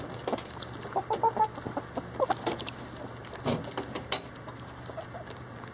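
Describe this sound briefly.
Chickens pecking scattered grain and seed from dirt close by: beaks tapping the ground in quick irregular clicks.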